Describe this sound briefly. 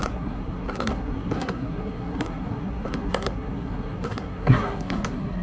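Scattered small clicks and ticks as a kitten is fed by hand from chopsticks.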